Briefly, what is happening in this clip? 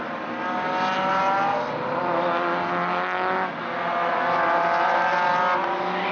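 Racing car engines at full throttle on a circuit. The pitch climbs hard and breaks off at each upshift, several times over.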